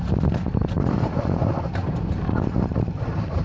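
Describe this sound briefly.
An alpine coaster sled running down its steel rail track: a steady rumble of the wheels on the rails with frequent clicks and clatters, and wind buffeting the microphone.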